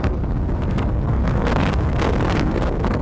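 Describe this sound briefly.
Strong wind buffeting the microphone over a motorboat's engine running at speed, loud and steady.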